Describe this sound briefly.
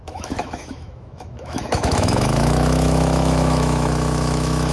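Small gas pressure washer engine being pull-started: a few pulls on the cord.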